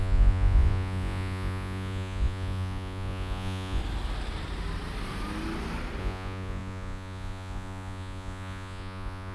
cologne, deutz, messekreisel an tankstelle
messekreisel morgens, diverse pkws, türen schlagen an tankstelle, ein fussgängerüberweg
soundmap nrw: social ambiences/ listen to the people - in & outdoor nearfield recordings